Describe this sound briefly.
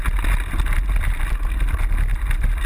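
Off-road vehicle engine running on a rough dirt trail, heard from an onboard camera with wind on the microphone.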